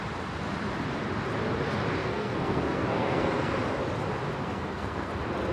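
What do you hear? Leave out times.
Boeing 747-8 on final approach, its four GEnx jet engines running at approach power.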